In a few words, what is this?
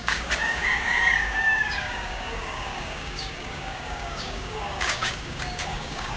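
rooster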